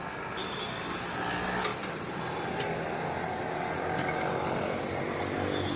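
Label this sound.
vehicle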